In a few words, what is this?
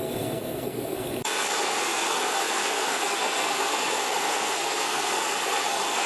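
jet aircraft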